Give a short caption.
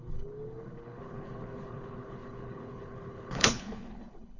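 Scattered clicks, knocks and rustling of handling.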